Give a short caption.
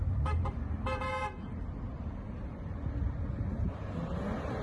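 Convertible cars driving past one after another over steady engine and tyre noise, sounding their horns.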